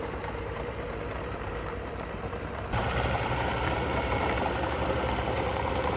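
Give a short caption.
Diesel engine of earthmoving machinery running steadily.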